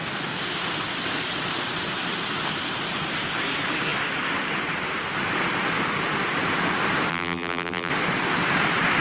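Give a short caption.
Rushing white water of a rocky stream's rapids below a small waterfall: a loud, steady hiss of falling and churning water.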